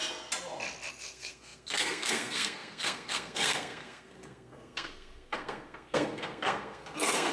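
Metal clanks, knocks and scraping as tools work on a Massey Ferguson 4880 tractor's sheet-metal side panel and it is pulled loose, with a louder scrape of the panel near the end.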